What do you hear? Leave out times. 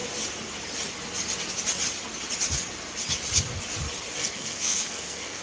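Towel rubbed briskly over a freshly cut, close-cropped head: a faint, irregular scratchy rustle.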